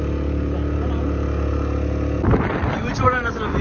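Motorcycle engine running steadily at cruising speed with an even hum. About two and a half seconds in, wind starts buffeting the microphone in rough gusts and a voice joins.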